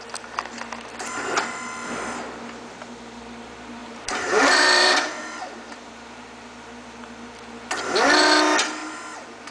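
REXA electro-hydraulic actuator's servo motor and pump whining in three short bursts, each about a second long, as the hydraulic cylinder strokes to a new set point. The first burst is fainter, and the pitch climbs at the start of the second and third.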